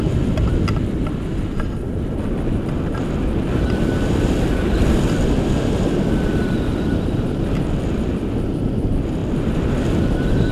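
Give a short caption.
Wind rushing over the microphone of a camera carried in flight on a tandem paraglider.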